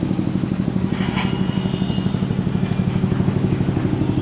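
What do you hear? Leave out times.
Bell 212 helicopter flying over, its two-bladed main rotor beating in a fast, even pulse.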